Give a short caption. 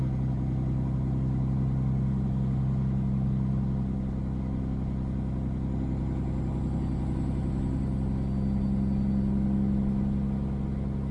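Kenworth semi-truck's diesel engine heard through straight exhaust pipes.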